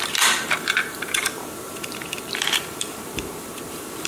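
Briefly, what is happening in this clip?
Irregular small clicks and taps of a screwdriver and the plastic parts of a Kidde smoke alarm being handled, in scattered clusters, as the buzzer is unscrewed and lifted out and the photoelectric unit is pried at.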